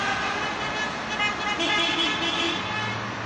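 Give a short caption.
Steady road traffic around a roundabout.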